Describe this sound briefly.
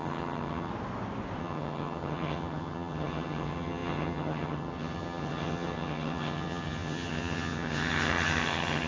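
Twin turboprop engines of a Canadair CL-215T/415 water bomber running as it flies low overhead.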